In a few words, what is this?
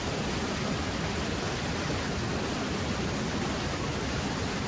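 gas stove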